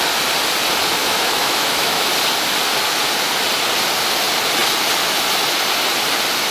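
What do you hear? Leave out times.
Whitewater rapids rushing steadily over rocks, a constant even wash of water noise.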